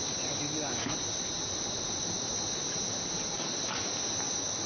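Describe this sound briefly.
A steady, high-pitched insect chorus. A handful of sharp clicks or snaps are scattered through it.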